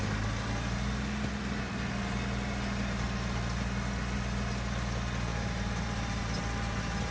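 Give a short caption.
Small farm tractor's engine running steadily as the tractor drives along a sugarcane row, heard close from the driver's seat.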